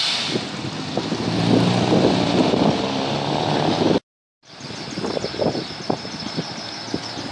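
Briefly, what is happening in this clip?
City buses' diesel engines running as the buses pass close, turn and pull away, with tyre noise on wet pavement, in several short takes split by brief drop-outs to silence.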